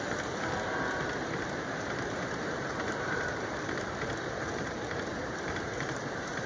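Model train running past close by, its diesel locomotive units and passenger cars clattering over the track with a steady stream of rapid clicks and a mechanical whir.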